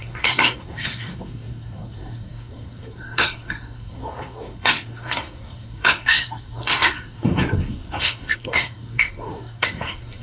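Metal forks and spoons clinking and scraping against ceramic bowls and plates as small children eat, in irregular sharp clinks every half second to a second or so. A duller thump sounds about seven and a half seconds in.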